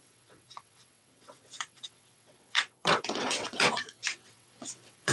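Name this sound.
painter's tape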